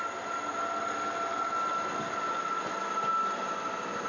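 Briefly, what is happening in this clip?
East Midlands Railway Class 158 diesel multiple unit passing through the station.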